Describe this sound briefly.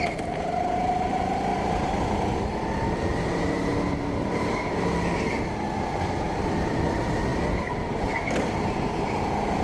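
Go-kart engine running hard through laps.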